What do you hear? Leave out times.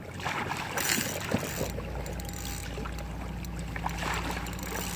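A large hooked fish swirling and splashing at the lake surface as it is played in.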